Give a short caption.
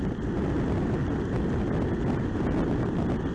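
Kickbike tyres rolling fast over a gravel road, with wind buffeting the microphone: a steady low rumble.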